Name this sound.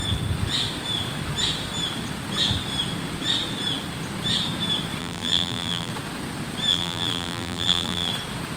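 bird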